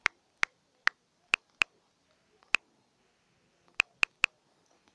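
Key-press clicks from typing on a phone's on-screen keyboard: about ten short, identical clicks at an uneven typing pace, several in quick runs of two or three.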